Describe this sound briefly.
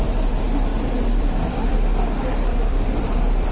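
Hong Kong double-decker tram running along the street, a steady loud rumble of the car on its rails heard from inside on the upper deck, with double-decker buses running alongside.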